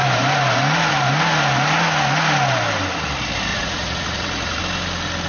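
An engine revved up and down over and over, then dropping to a steady idle about three seconds in.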